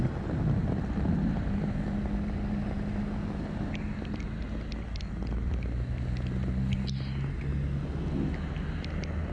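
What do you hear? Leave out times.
Heavy rain pouring onto a flooded street, with cars driving through the standing water and their tyres hissing and spraying.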